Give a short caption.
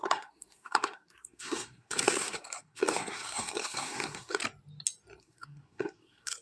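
Slate pencil being bitten and chewed close to the microphone.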